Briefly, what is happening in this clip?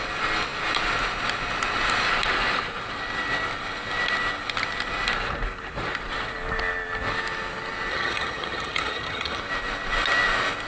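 Simson S51 moped's two-stroke single-cylinder engine running under way, mixed with wind and road noise and small knocks from the rough track.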